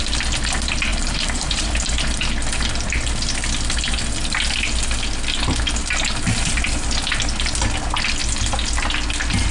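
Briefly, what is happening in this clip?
Egg rolls deep-frying in hot oil: a steady sizzle full of dense, irregular crackling pops.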